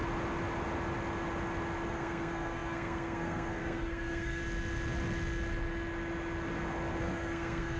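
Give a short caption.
Electric brushless outrunner motor of a Bixler 2 model plane (NTM 35-30 1400 kv) turning a 9x6 propeller, running at a steady pitch in flight. It is heard from on board the plane, with air rushing over the microphone.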